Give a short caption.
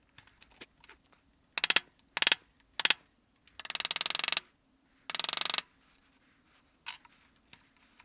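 A wood chisel being struck with a mallet, chopping out dovetail waste in soft wood: runs of sharp knocks.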